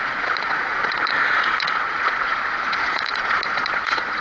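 Sea water sloshing against a waterproof action-camera housing at the surface, with a steady wash broken by scattered small crackling ticks of drops and bubbles.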